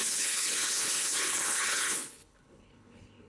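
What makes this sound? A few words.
steam cleaner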